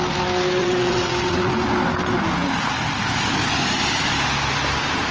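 Electric motor of a homemade EV charging-cable retractor running with a steady whine, which falls in pitch and stops about two and a half seconds in. A rustling hiss follows.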